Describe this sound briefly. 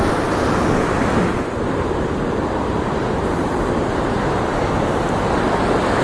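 Ocean surf breaking and washing up the beach, with wind buffeting the microphone.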